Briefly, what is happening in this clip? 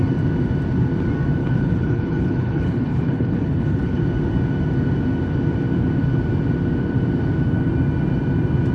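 Jet airliner cabin noise heard from a window seat over the wing: a steady engine and airflow rumble with a faint steady hum during the climb after take-off.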